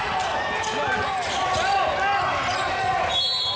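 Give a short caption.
Basketball game sounds in a large gym: a ball bouncing on the hardwood floor, occasional high sneaker squeaks, and indistinct voices of players and spectators calling out.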